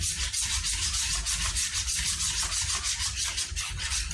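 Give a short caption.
Wire whisk beating eggs in a bowl: a fast, steady rhythm of scraping strokes against the sides of the bowl.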